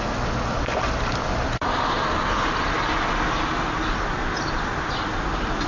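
Steady outdoor background noise, cut off for an instant a little under two seconds in, with a short high call about a second in and a few faint high peeps later, typical of ducklings.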